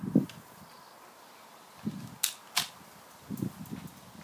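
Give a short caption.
BB pistol shots.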